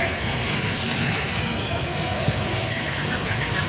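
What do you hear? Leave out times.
Open-air marsh ambience.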